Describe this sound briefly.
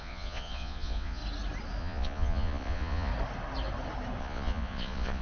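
Outdoor ambience: scattered small-bird chirps over a steady low rumble.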